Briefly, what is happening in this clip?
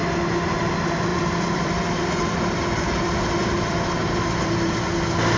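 Heavy diesel harvesting machinery running steadily under load: a continuous engine hum with steady tones over a dense mechanical noise.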